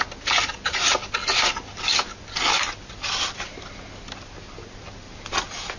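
Repeated scraping and rubbing strokes of things being handled, about two or three a second for the first three seconds, then fainter and sparser.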